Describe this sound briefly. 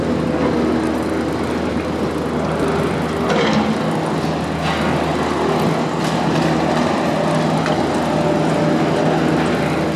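A motor vehicle engine running steadily at idle, with a hum of several steady pitches over a wash of road noise.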